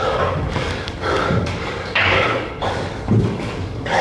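A man breathing hard during a hard training effort, with forceful exhales, the loudest about two seconds in, and a few dull thuds.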